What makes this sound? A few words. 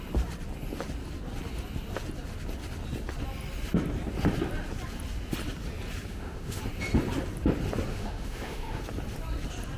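bell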